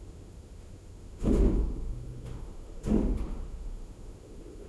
Malines, Belgique - Mechelen big bell
The eight tons bell of the Mechelen cathedral, recorded solo in the tower. The bell comes from the bellfounder ALJ Van Aerschodt. It's called Salvator, and date is 1844.
Onder-Den-Toren, Mechelen, Belgium, 6 August 2014